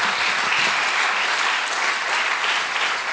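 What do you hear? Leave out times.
Audience applauding: a long, steady round of applause.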